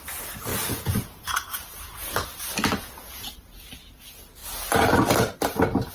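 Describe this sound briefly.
Parts of a Tenavo mini rice cooker being handled: the coated metal inner pot set into the cooker body and the plastic steamer basket placed in the pot. The result is a string of knocks and plastic clatter.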